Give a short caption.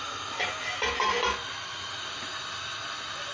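Metal spoon clinking against a stainless steel pot: one sharp ringing clink.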